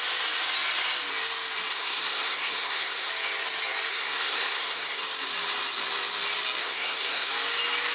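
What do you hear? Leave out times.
Electric angle grinder running without a break, its disc grinding against a round slab of wood. Its whine wavers slightly in pitch as the disc bites into the wood.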